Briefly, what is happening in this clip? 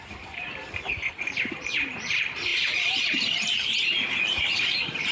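Milk squirting into a pail in a steady rhythm as a cow is milked by hand, with many birds chirping.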